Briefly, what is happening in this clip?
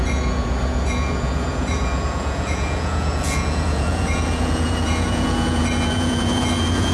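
NJ Transit GP40PH-2B diesel-electric locomotive passing at close range: its diesel engine runs with a deep steady drone while a whine from the traction motors rises steadily in pitch as it gathers speed.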